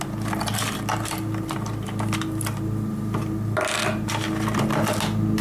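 Irregular light clicks and clatter of wire test leads and alligator clips being handled, with a short rustle about three and a half seconds in, over a steady low hum.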